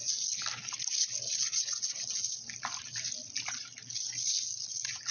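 Soapy water sloshing and splashing in a plastic basin as a bronze antique-coin chain is rinsed by hand, its links clinking now and then.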